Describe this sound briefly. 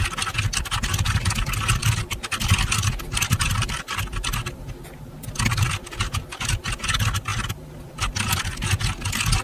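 Computer keyboard typing, faint. Runs of rapid key clicks are broken by a few short pauses.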